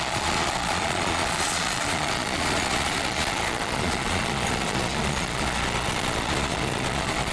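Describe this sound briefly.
Heavy diesel engines running steadily under load: a crawler bulldozer pushing soil, with dump truck engines running alongside.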